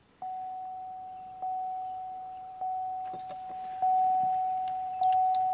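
Pontiac Aztek's dashboard warning chime, dinging at a steady pitch about every 1.2 seconds once power reaches the car, with a few faint clicks partway through.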